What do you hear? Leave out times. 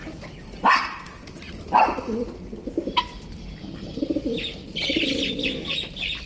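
Mixed flock of chickens, fantail pigeons and guinea fowl feeding on scattered grain.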